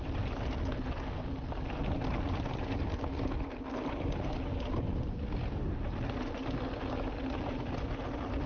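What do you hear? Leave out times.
Rushing wind buffeting a GoPro's microphone during a fast downhill mountain-bike descent.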